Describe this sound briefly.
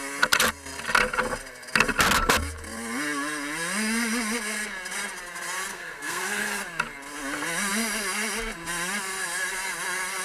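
Fantic 50 Scuderia's small two-stroke engine revving up and down over and over as the dirt bike rides a rough forest trail, with several sharp knocks from the bike jolting over bumps.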